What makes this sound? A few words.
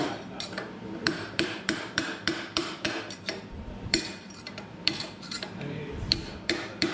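hammer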